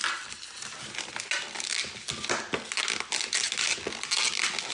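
Long black latex modeling balloon being pinched and twisted by hand into a spider leg: a quick, irregular run of rubbery rubs, squeaks and crinkles of latex against latex.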